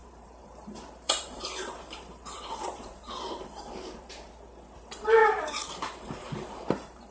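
Ice being crunched and chewed close to a microphone: a few sharp crunches about one and two and a half seconds in, then a short hummed vocal sound about five seconds in.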